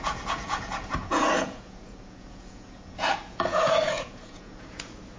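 Chef's knife rapidly chopping chives on a wooden chopping board, a quick run of taps for about two seconds. A few short scrapes follow as the blade gathers the chopped chives across the board.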